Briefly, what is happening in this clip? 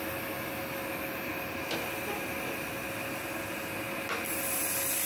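Inverter welder TIG welding steel at about 50 amps: a steady hiss and hum with two sharp ticks.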